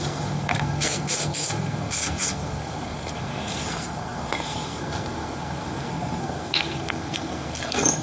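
Aerosol can of ant spray hissing in a string of short squirts over the first two and a half seconds. A sharp click follows about halfway through, and light knocks near the end as a concrete paver is handled.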